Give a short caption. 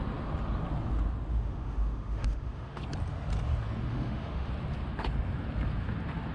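Steady low rumble of wind buffeting the microphone, mixed with road noise while riding a bicycle.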